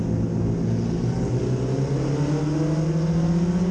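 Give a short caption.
Engine of a Pony-class dirt-track race car heard from inside its cockpit, running flat out.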